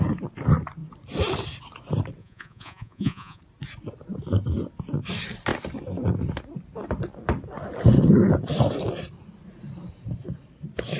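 A pug chewing and mouthing a rubber chew toy close up, in irregular bursts of gnawing and clicking, loudest about eight seconds in.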